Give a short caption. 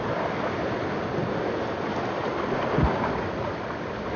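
Sea waves washing against the rocks below a cliff, with wind.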